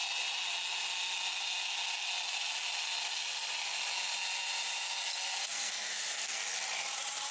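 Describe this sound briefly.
Tin toy police motorcycle's drive mechanism running with a continuous mechanical whirr and rattle, a wavering tone riding on it.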